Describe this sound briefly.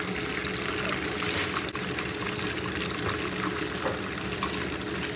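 Beef sizzling and bubbling in oil and its own juices in a wok, a steady frying noise, with occasional clicks of a slotted metal spatula against the pan.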